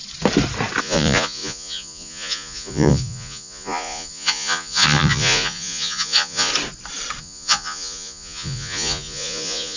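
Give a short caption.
Scattered metal clinks and knocks of hand tools, bolts and a spacer as a new alternator is fitted onto its bracket on a John Deere 2755 tractor engine, a few sharp knocks standing out among quieter handling.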